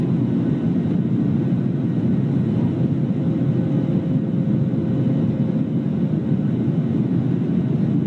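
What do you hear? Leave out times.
Jet airliner cabin noise during the climb after takeoff: a steady, loud rumble of engines and rushing air, with a faint steady hum on top.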